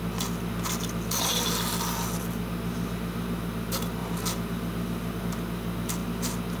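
Wind-up Thomas the Tank Engine toy running on its puzzle track: a steady low whir from its wind-up motor, with scattered small clicks and scrapes as a hand guides the plastic engine around the track.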